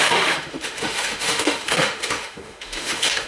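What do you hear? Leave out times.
A knife slicing along the packing tape on top of a large cardboard box, with irregular scraping and crackling of tape and cardboard.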